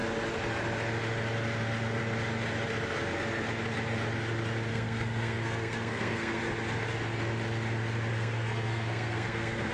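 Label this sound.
thresher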